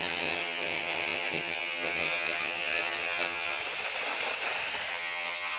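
Steady rushing of water from a nearby stream or waterfall.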